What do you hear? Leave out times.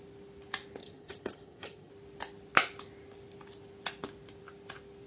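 Soft slime being pulled out of a plastic mould and stretched by hand, giving irregular small sticky pops and clicks, a few louder than the rest, over a faint steady hum.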